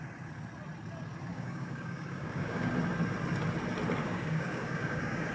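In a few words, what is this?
pickup engine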